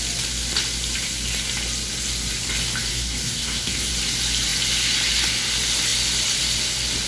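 Seasoned chicken drumsticks deep-frying in hot oil in a pan: a steady sizzle with a few small pops.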